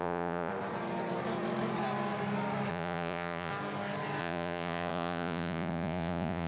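Several stock race cars' engines running together around an oval track. Their pitches rise and fall through the turns and straights.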